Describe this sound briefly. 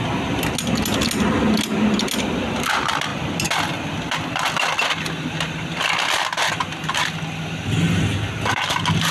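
Metal parts of a dismantled rotary diesel injection pump clinking and tapping against each other and the aluminium basin as they are picked up and handled: irregular sharp clicks in clusters. A steady low hum runs behind them.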